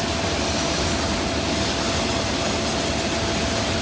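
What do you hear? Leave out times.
Container freight train wagons rolling past on the rails: a steady rumble and rattle of wheels on track, with a faint steady whine.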